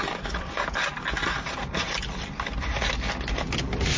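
A small cardboard fast-food box and its paper being handled and closed: irregular crinkling and light clicks. A louder, steady rustle begins near the end.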